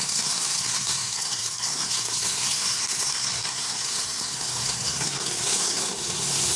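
Marinated cauliflower pieces on skewers sizzling and crackling as they roast directly over an open gas burner flame, growing louder near the end.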